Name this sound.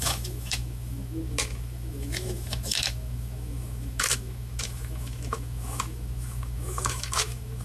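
lottery balls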